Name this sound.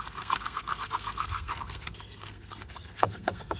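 scrubbing brush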